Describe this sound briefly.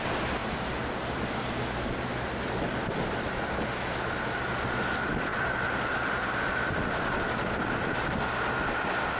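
Freight train hauled by a DB Class 140 electric locomotive, running along the far bank of the river: a steady rumble under wind noise, growing louder as it comes on.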